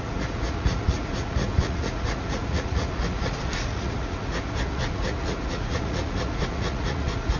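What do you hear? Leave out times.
Black Col-Erase colored pencil drawing quick, short vertical hatching strokes on paper.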